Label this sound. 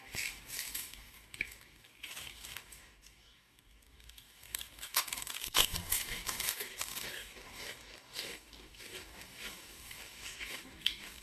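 cat chewing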